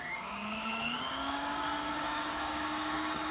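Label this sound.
hand mixer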